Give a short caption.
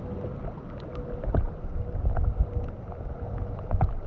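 Fast, high floodwater rushing and slapping around an inflatable Intex kayak, with irregular sharp taps and splashes against the hull and the bow-mounted camera.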